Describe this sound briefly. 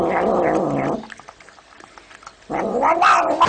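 Domestic cat growling with its head in its food bowl: four long, low growls with short pauses between them.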